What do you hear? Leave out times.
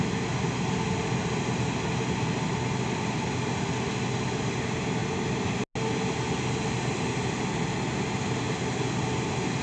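A loaded tipper truck's diesel engine running steadily at raised revs as the truck backs up and tips its load of soil.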